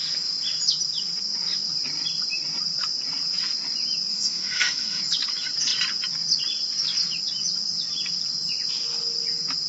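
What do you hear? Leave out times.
Outdoor ambience of insects and birds: a steady high-pitched insect drone holding two pitches throughout, with many short bird chirps and calls scattered over it. A few sharp clicks break in now and then.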